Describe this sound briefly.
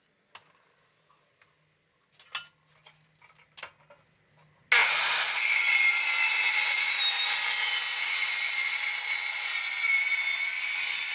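Milwaukee metal-cutting circular saw ripping lengthwise along a steel pipe clamped in a vise: a steady high whine while the blade cuts, in two long passes.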